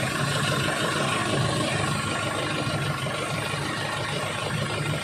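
Hyundai Starex van's CRDi common-rail diesel engine idling steadily, low and even.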